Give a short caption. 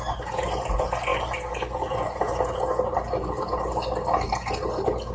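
A thin stream of cold brew coffee pouring from a French press into coffee already in a glass flask: a faint, steady trickle and splash.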